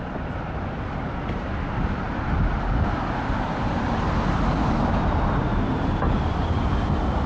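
A road vehicle passing: its tyre and engine noise swells to a peak about four and a half seconds in and then eases off. A sharp click sounds about five and a half seconds in.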